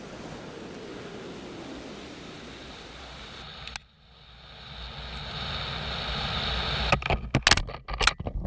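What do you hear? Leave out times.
Wind rushing over the microphone during a descent.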